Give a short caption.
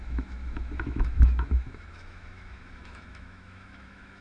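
Dodge M37 military truck driving through a shallow rocky river: a rough engine rumble with knocks and thumps as the truck jolts over the stones.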